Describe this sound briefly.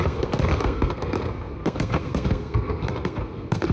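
Fireworks display: a dense, unbroken barrage of aerial shells bursting and crackling, with many bangs overlapping.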